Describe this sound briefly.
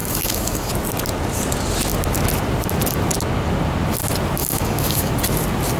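A fine hand tool picking and scratching at the surface of a marble bust under restoration.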